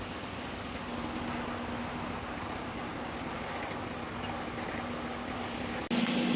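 Steady mechanical hum over an even hiss. It jumps louder about five and a half seconds in, and two short clicks follow soon after.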